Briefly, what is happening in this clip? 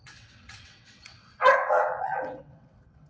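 Dogs barking in a shelter kennel, on and off throughout.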